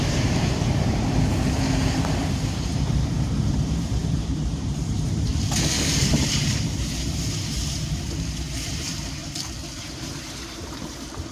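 Steady rumble and hiss inside a moving car on a wet road: engine and tyre noise with wind and rain, easing off slightly in the second half and cutting off abruptly near the end.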